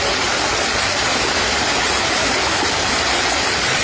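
Muddy floodwater from a swollen stream rushing and churning past, a steady wash of water noise.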